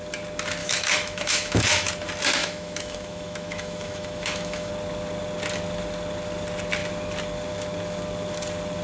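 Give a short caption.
Plastic Lego bricks and Technic parts clicking and clacking as a Lego AK-74u model is handled and its Lego magazine is picked up and fitted. Scattered single clicks and knocks.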